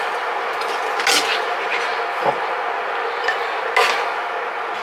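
A serving spoon scooping seared chicken pieces out of a frying pan, knocking sharply against the pan twice, about a second in and again near four seconds, over a steady sizzle from the hot pan.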